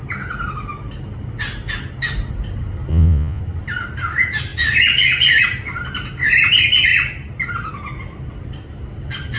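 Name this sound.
parrot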